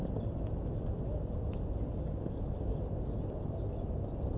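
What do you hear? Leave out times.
Steady wind rumble on the microphone, with a few faint knocks of tennis ball strikes and bounces during a rally.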